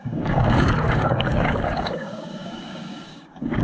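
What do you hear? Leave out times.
Scuba diver breathing through a regulator underwater.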